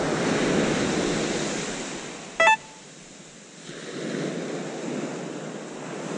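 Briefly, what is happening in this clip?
Small waves breaking and washing up a sandy beach, the surf swelling and fading in several surges, with some wind on the microphone.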